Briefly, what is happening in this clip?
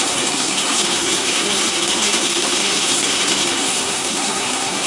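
Parkside PWH 2800 B2 electric roller shredder running empty in forward: a steady motor hum.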